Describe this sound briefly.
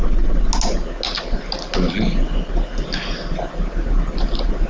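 Computer mouse clicking.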